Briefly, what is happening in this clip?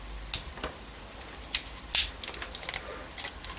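Plastic shrink-wrap being picked at and torn open on an 18650 lithium cell with a pointed multimeter probe: a scatter of small sharp clicks and crackles.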